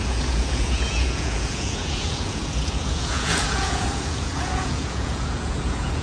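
Steady outdoor city ambience: a low rumble with wind buffeting the microphone and a faint wash of background noise.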